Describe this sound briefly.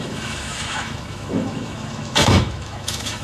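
A single arrow shot from a Dacian-style bow.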